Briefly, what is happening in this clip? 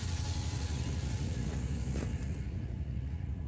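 Chevrolet 6.0L gasoline V8 idling with a steady low rumble.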